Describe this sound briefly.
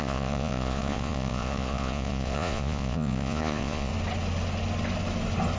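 Diesel engine of a loaded Mitsubishi Canter dump truck running steadily at low revs as it crawls through a shallow river.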